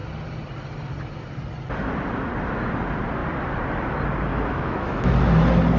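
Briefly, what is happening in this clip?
Road traffic on a busy city street, with a steady noise of passing cars.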